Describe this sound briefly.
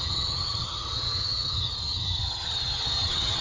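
Syma X5UW toy quadcopter's small brushed motors and propellers whining steadily in flight, the high whine drifting slightly in pitch as the motors adjust. A low rumble sits underneath.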